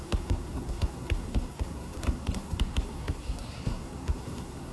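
Stylus tip tapping and clicking on a tablet's glass screen during handwriting: an irregular run of light clicks, several a second.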